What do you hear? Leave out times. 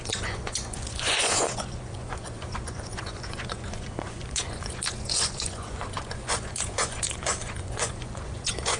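Close-miked eating sounds: a hand squishing rice and curry gravy together, and chewing, made of many small wet clicks.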